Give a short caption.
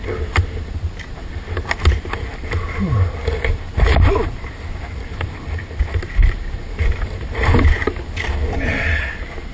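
Skis scraping and swishing over packed snow in irregular strokes, with several sharp thumps from the ski run's bumps.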